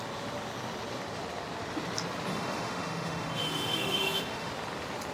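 Steady street traffic noise from passing motorbikes and auto-rickshaws, with a short high tone lasting about a second just past the middle.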